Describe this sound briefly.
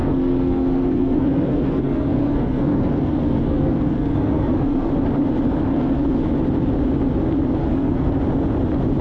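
Sea-Doo GTX 170 personal watercraft's three-cylinder Rotax engine running steadily under way, over a steady rushing noise.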